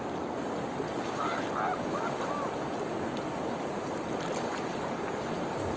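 Shallow river water rushing over rocks in small rapids, a steady rush, with a few faint short high sounds about one and a half seconds in.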